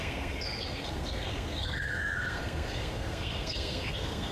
Bushland/Forest Distant Birds and Windy Trees
Recording of ambient birds and wind through the trees at Point Halloran, QLD Australia. This sample has muffled birds and some low rumble and tones from
Captured with a BP4025 microphone and ZOOM F6 floating-point recorder.
forest, nature, wind, birds, bush, ambient, trees, ambience